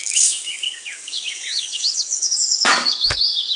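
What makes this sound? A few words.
cow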